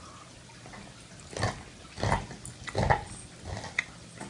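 A small pug-type dog making about four short noises with its breath as it rolls and rubs its face on the carpet.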